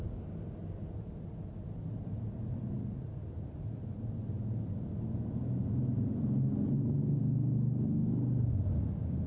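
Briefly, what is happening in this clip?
Car engine and road noise heard from inside the cabin.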